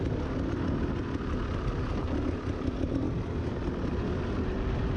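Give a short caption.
Dirt bike engine running and revving as it is ridden, the pitch rising and falling with the throttle.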